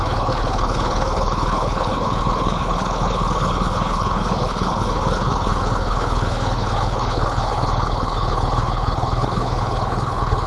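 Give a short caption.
Tobata walk-behind micro-tractor engine running steadily under load while it tills a lettuce bed into the soil.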